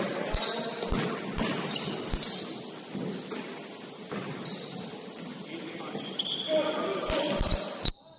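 Basketball bouncing on a gym floor, about two bounces a second at first, then a quieter stretch with voices in the hall and a few more bounces near the end. The sound drops out briefly just before the end.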